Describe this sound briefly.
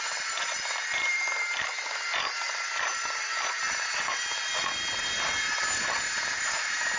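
A skew chisel cuts a spinning maple blank on a foot-powered pole lathe: quick, rhythmic scraping cuts with short gaps between strokes.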